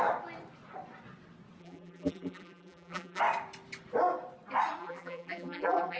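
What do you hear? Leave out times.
Dogs barking and yipping in a shelter kennel.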